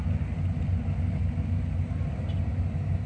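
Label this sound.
car engine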